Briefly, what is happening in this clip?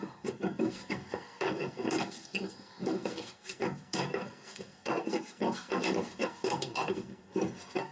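Hand tool scraping and clicking against the metal shut-off valve and water supply line fitting under a toilet tank, in a quick, uneven run of rasping strokes and clicks.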